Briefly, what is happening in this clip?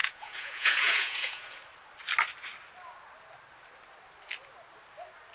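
Hands scraping and rustling through dry, crumbly soil and dead potato stalks while digging up potatoes, with several sharp clicks and knocks.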